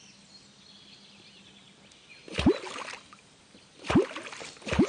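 Wooden catfish clonk struck into the river surface three times, about two and a half, four and five seconds in. Each strike is a loud, deep, hollow clonk whose pitch drops sharply, the sound used to draw wels catfish up to the bait.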